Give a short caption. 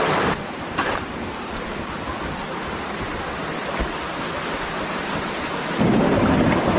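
Rushing water of a jungle stream or river, a steady wash of noise whose level jumps abruptly a few times.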